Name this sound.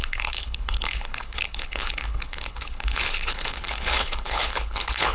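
card pack wrapper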